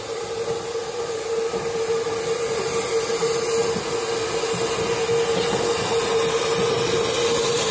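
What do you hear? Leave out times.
British Railways (LMS) 4F 0-6-0 steam locomotive No. 43924, standing at the platform, hissing steam loudly.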